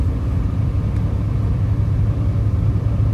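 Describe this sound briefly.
Cabin noise inside a Willer Express highway bus travelling at night: a steady low rumble of engine and road noise.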